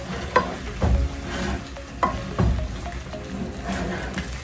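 Wooden spatula stirring and scraping shell-on shrimp around a frying pan of sizzling chili-garlic sauce, with a couple of sharp knocks of the spatula against the pan, about half a second in and again a little after two seconds.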